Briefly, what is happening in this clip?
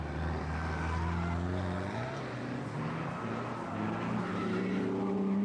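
A drift car sliding on track: its engine revs up and down while the tyres squeal and skid.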